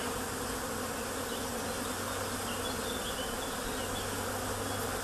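Honey bees buzzing in a low, steady hum around an opened hive and its lifted brood frame.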